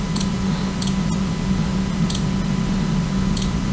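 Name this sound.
computer mouse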